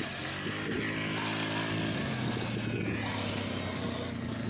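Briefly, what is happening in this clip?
Yamaha Grizzly 700 ATV's single-cylinder four-stroke engine running as the quad is ridden, its pitch rising and falling with the throttle.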